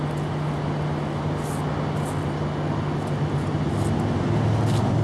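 Steady low mechanical hum, like a nearby engine or machine running, that drops slightly in pitch and grows louder near the end, with a few faint light ticks.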